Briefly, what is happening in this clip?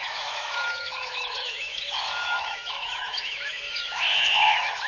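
Frogs croaking in a steady, repeated chorus, with many birds chirping and singing over them throughout.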